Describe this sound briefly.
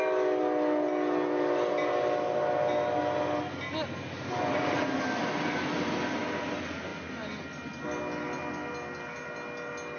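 Commuter train locomotive horn sounding the long, long, short, long grade-crossing signal.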